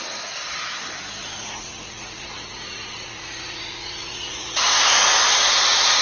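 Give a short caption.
Pet dryer blowing a steady rush of air through its hose and nozzle, with the motor's hum coming through.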